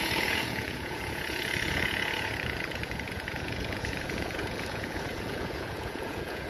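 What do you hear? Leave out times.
Engine of the vehicle being ridden, running steadily on the move, with road and wind noise on the microphone.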